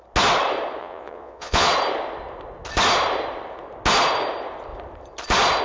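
Glock 43 9mm pistol fired five times at an even pace, a shot every second or so, each followed by the ringing clang of the steel plate target it hits.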